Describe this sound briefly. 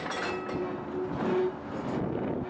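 Streetcar running along the rails: continuous wheel-on-rail noise and clatter, with a steady hum that drops in and out.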